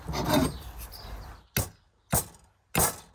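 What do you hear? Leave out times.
Cleaver working down the backbone of a lamb rib rack.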